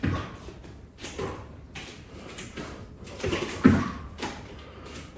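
A boxer drilling double jabs: short bursts of breath and body movement, about one or two a second and irregular, the loudest a little before three and a half seconds in.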